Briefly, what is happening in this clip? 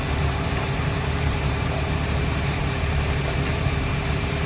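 A fire ladder truck's diesel engine running steadily while its aerial ladder is raised: an even low rumble with a steady hum above it.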